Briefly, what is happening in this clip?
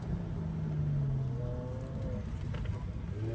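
Car engine accelerating and easing off again and again as the car is driven hard through an autocross cone course.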